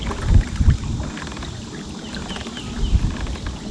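Irregular low thumps and rumble, loudest about half a second and a second in and again near three seconds, with a few faint short chirps higher up.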